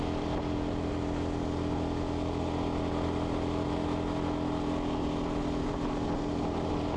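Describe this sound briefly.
Yamaha XSR125's single-cylinder 125 cc four-stroke engine running on the move.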